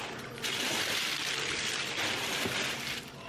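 Plastic packaging rustling and crinkling as items are pulled out of a cardboard shipping box, with a sharp knock just after the start.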